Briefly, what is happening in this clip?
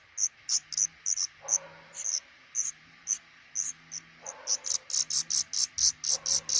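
Black redstart nestlings begging.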